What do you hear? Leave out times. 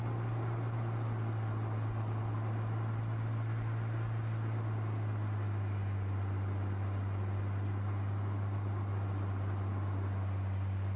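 Car engine running at steady cruising revs over a constant rush of wind and road noise, picked up by a camera on the car's bonnet.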